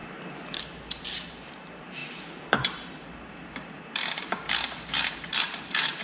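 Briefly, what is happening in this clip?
Hand ratchet wrench snugging the lower-unit mounting bolts on a Tohatsu 20 hp outboard. A few scattered clicks and a sharp knock come first.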